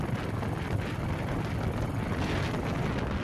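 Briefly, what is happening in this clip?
Motorcycle engine running steadily at road speed, mixed with wind buffeting the microphone.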